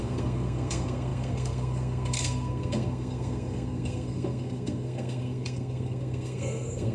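Propeller aircraft engines droning steadily, heard from inside the cockpit, with about half a dozen sharp metallic clicks and rattles a second or so apart.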